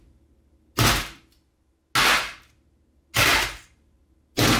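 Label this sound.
hammer on candy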